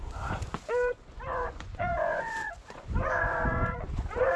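Rabbit-hunting dogs baying and yelping: a quick series of short, high cries about every half second, with a longer drawn-out bawl about three seconds in.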